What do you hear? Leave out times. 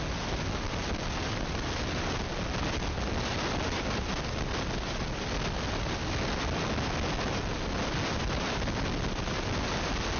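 Rugby crowd cheering and applauding in one steady, loud wash of noise celebrating a home win, with wind buffeting the microphone.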